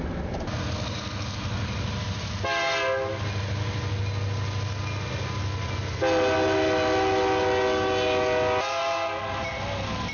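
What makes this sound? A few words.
train horn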